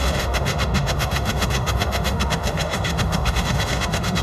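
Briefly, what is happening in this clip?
White strobe ground firework (Disco Flash White) burning, giving a rapid, even stream of small pops for the whole time.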